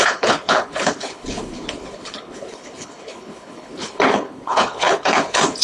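Tarot cards being shuffled by hand: a quick run of soft slaps and clicks from the deck, about four or five a second, that pauses in the middle and then starts again.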